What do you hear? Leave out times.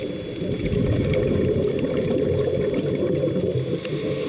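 Scuba diver's regulator heard underwater.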